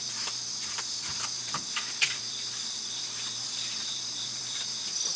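Night chorus of crickets and other insects: a steady high-pitched trill, with a louder high chirp repeating about every second and a half. A few faint clicks in the first half.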